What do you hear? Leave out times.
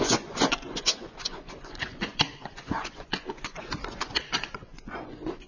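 Close-up eating sounds.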